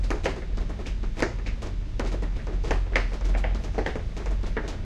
Rain in Bangkok - Windows Closed
raining, raindrops, weather